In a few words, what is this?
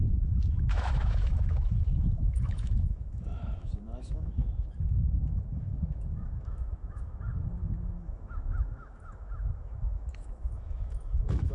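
rumble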